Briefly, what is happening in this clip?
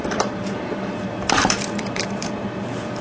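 Scattered small metallic clicks and clinks as a key on a keyring is fitted into a removed brass padlock cylinder.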